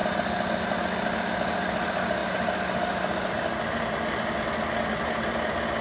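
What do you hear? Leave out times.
Bridgeport-style CNC mill spindle running steadily while an end mill cuts a metal block. The spur gears in the head run louder than the owner would like, which he puts down to their loose tolerance. The head also vibrates, which he suspects comes from an old belt or a poor bearing.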